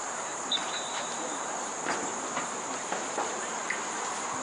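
Steady high-pitched insect chorus, with a few faint sharp knocks scattered through it.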